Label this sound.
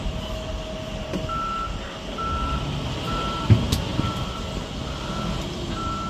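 backup alarm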